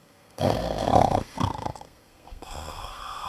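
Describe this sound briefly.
Pomeranian snoring in its sleep.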